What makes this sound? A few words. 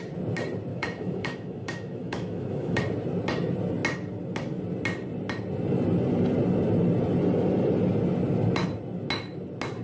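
hammer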